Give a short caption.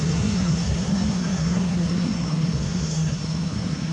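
A steady, low engine-like drone runs throughout, with a faint, thin, steady high tone above it.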